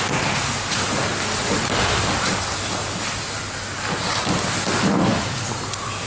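Jiu-jitsu grapplers in gis scuffling on the mat: fabric rustling and bodies shifting, with several sharp slaps and a few dull thumps.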